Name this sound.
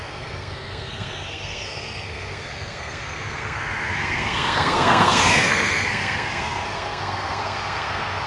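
vehicle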